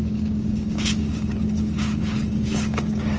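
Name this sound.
trading cards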